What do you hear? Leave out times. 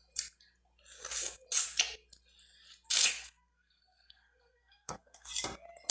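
Eating sounds: a metal spoon clicking against a cut-glass bowl, with a few short wet slurps and mouth noises as chicken canja with bread is eaten from hand and spoon.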